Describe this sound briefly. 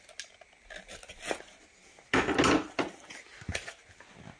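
Cardboard kit box being worked open by hand: scattered taps and scrapes of the card.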